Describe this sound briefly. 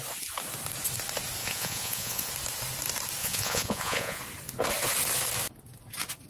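Kitchen cookware and utensils being handled: a run of sharp clicks, taps and clatter.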